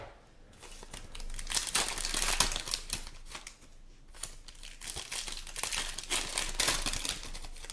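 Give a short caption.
Foil wrappers of 2020 Panini Contenders Football card packs being handled and torn open by hand.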